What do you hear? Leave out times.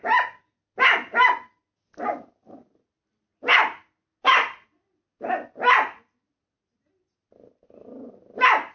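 Maltese dog barking in short, sharp yaps, mostly in quick pairs or threes with short pauses between.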